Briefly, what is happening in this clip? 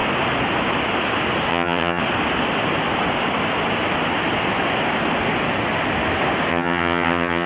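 Whitewater of a river rapid rushing over and between rocks, a steady, even rush of water.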